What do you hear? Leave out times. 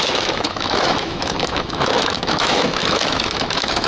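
Dry cereal pieces pouring and rattling between a plastic zip-top bag and a plastic food container, with the bag crinkling and small clicks as pieces hit the plastic.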